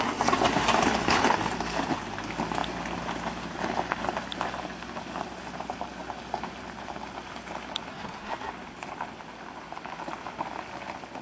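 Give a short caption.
An SUV driving slowly past on a loose gravel road: tyres crunching and popping stones over a low engine hum.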